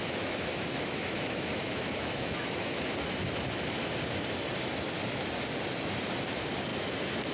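Steady, even rushing noise, with a brief knock about three seconds in and a faint click near the end.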